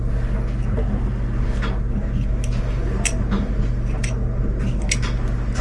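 Scattered light clicks and ticks of small carburetor parts being handled as the primer cover is lifted off a Mercury outboard carburetor, over a steady low hum.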